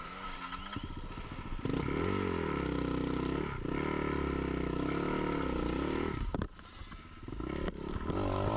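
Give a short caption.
Avantis 250 enduro motorcycle engine revving hard, its revs swinging up and down as the bike struggles up a slippery forest climb.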